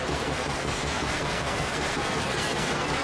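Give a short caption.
A steady rushing noise, like static or heavy rain, slowly getting louder.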